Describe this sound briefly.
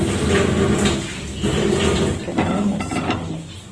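A spatula scraping and stirring a frying tomato masala in a pan in three noisy stretches.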